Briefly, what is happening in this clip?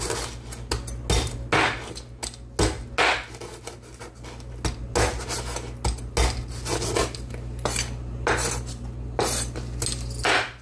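Chinese cleaver chopping crispy fried pork belly on a bamboo cutting board.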